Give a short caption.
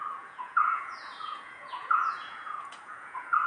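A chorus of several birds calling and singing without pause. Dense chirping sits at a middle pitch, over it high notes slide downward again and again, and short runs of quick high notes come and go.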